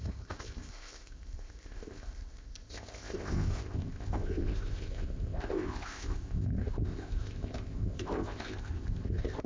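Double-bladed kayak paddle strokes splashing and dripping in lake water beside the hull, with a low wind rumble on the microphone that grows louder about two and a half seconds in.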